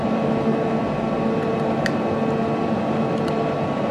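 Steady machine hum of an idling Fanuc-controlled CNC lathe with its spindle stopped, holding a few even tones. Two short clicks of control-panel keys being pressed come about two seconds in and near three and a half seconds.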